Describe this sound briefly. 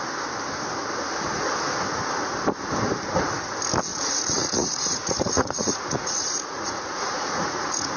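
Strong wind buffeting the microphone and sea water rushing past a sailboat's hull at speed, over a steady loud hiss that swells and fades, with many short rattling clicks.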